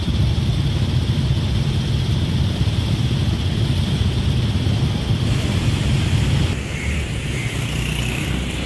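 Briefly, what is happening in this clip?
Urban road traffic: car and motorcycle engines running as vehicles pass, with a steady low rumble.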